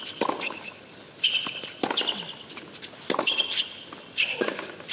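Tennis rally on a hard court: faint sharp knocks of racket strokes and ball bounces about once a second, several followed by short high squeaks.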